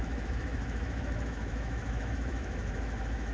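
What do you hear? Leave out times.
Small motorboat's engine running steadily at low cruising speed, a constant low drone with no change in pace; the boat runs fine at low speed.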